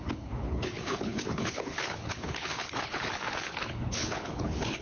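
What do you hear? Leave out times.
Hands handling snack packaging: plastic food packets crinkling and cardboard boxes being opened, tabs torn and boxes tapped and set down, a dense run of small clicks, taps and rustles.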